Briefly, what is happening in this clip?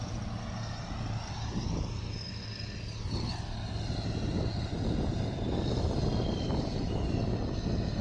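Heavy diesel engines of a Kirovets K-700A tractor and a Cat Challenger MT765 track tractor working hard under load, pulling a bogged trailer out of the mire. A steady, loud low drone carries a faint high whine that rises and falls with the revs.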